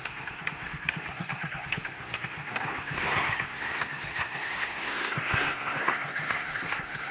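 Rain gun irrigation running in a field: a steady engine-like throbbing with regular sharp ticks. A louder rush of noise swells from about two and a half seconds in and fades about three seconds later.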